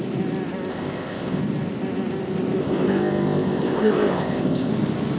Silwood Park, Ascot, UK - Wasps' nest
A wasps' nest in the base of a fallen tree, near a road, and under a Heathrow airport flight path. Recorded on a Sony PCM-M10 with Naiant stereo lavaliere mics lowered close to the nest.
31 August 2016, 11:30